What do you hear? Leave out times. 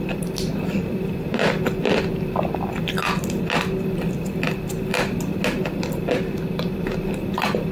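Biting into and chewing a water-soaked lump of Vasilpolye 'zefirka' edible chalk close to the microphone.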